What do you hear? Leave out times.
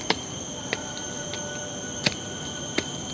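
Steady, shrill insect chorus in tropical forest, several high tones held at once, with scattered light clicks and taps.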